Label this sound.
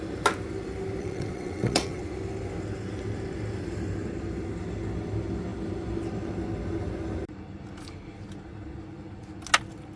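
car engine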